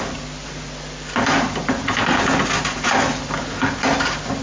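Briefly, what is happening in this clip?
Plastic dishwasher spray arm being turned and worked on its hub by hand.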